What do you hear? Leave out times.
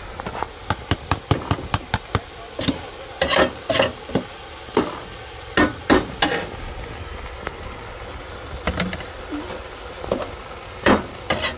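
Metal ladle and cooking pot clinking and scraping as rice is put into a pot on a gas stove and stirred.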